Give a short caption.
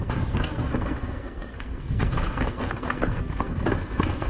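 29-inch Canyon Torque AL mountain bike riding fast down a dirt and gravel downhill trail: knobby tyres rushing over the loose surface, with constant rattling and knocking from the chain, frame and suspension over bumps and wind rushing over the microphone.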